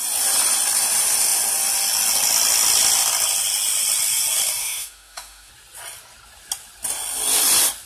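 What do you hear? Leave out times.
Hand chisel cutting a spinning wooden handle on a belt-driven wood lathe: a loud, hissing scrape of wood being turned.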